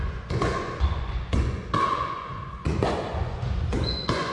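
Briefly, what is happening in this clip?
Pickleball rally: a hollow plastic ball popping off paddles and off the wooden floor.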